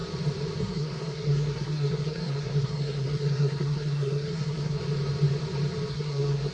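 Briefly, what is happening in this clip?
Steady machine hum and water rush of a fish tank's water circulation system, heard underwater: a constant low drone with a higher hiss and faint steady tones, unchanging throughout.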